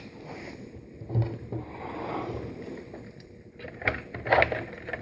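Handling noise of a 1/6 scale Hot Toys action figure being set on its plastic display base: a few light plastic knocks and scrapes, the loudest about one and a half seconds in and near the end.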